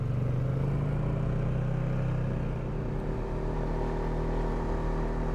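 ATV engine running steadily while riding, its note swelling slightly about two seconds in.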